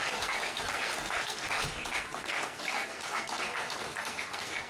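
Audience applauding, a dense run of many hands clapping that eases off at the very end.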